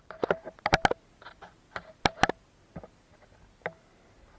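An irregular run of sharp knocks and clicks, some with a short ring, loudest about a second in and again a little after two seconds.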